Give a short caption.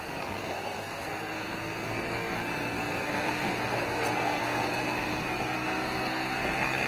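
Onboard sound of a racing kart's four-stroke Briggs & Stratton World Formula engine at race speed, with wind rush on the microphone.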